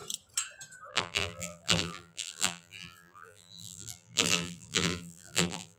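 Phone microphone knocked and rubbed against clothing: a string of irregular thumps and scrapes, with a few short bits of voice among them.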